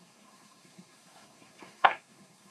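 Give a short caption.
Handling of a paper booklet and a small item on a wooden table: a few scattered light taps and paper rustles.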